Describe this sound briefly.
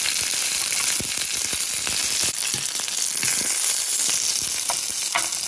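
Mustard seeds, curry leaves and small shallots frying in hot coconut oil in a stainless steel pan: a steady sizzle with scattered pops and crackles from the mustard seeds.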